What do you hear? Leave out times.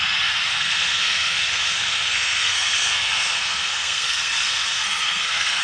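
Boeing 737-900ER's twin CFM56-7B27 turbofan engines at taxi power.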